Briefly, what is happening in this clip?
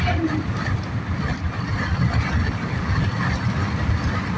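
Steady low rumble of a car driving at road speed, the tyre and engine noise heard from inside the cabin.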